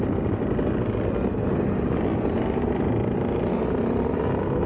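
Two-stroke dirt bike engines running as a group rides through city traffic: a steady, loud low rumble with rapid pulsing.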